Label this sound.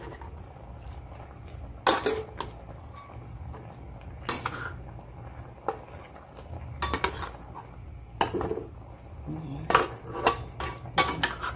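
spatula in wok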